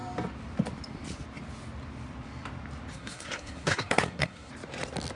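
Plastic windshield washer reservoir being handled and worked down out of the wheel well: light clicks and hollow plastic knocks against the surrounding parts, with a cluster of them about three and a half seconds in, over a low steady hum.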